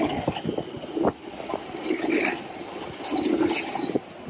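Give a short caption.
Helsinki Transtech Artic tram running close by on snow-covered rails, a steady rumble of wheels and drive that swells and fades several times, with some higher grinding from the wheels.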